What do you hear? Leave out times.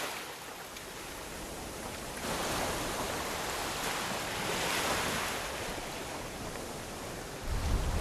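Sailboat under sail: water rushing along the hull in several surging washes, with wind buffeting the microphone as a low rumble.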